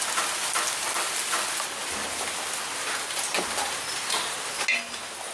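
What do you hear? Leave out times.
Kitchen knife cutting a raw cabbage head on a wooden chopping board: separate sharp cuts and knocks at irregular intervals, over a steady hiss.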